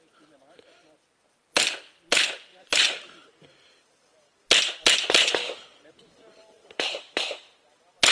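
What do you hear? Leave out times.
Rifle shots from an AR-style carbine, fired in quick groups of two to four, about twenty in all, with short pauses between groups as the shooter moves from target to target.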